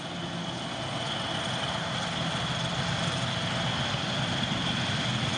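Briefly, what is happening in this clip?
Diesel locomotive multi-chime air horns on a CSX SD23T4 sounding a series of long and short blasts.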